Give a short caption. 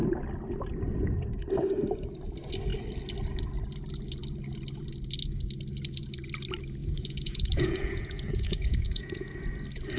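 Underwater sound picked up by a camera in a waterproof housing: muffled rushing and sloshing of water with a steady low hum and some crackling.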